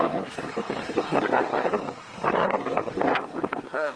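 Indistinct talk from people close to the microphone, with a faint steady high whine underneath.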